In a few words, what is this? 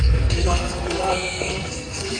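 basketball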